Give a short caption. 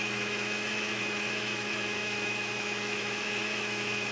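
Countertop blender running steadily on high, blending a smoothie of bananas, strawberries, blueberries, milk and sugar, with a continuous motor whine and a high tone.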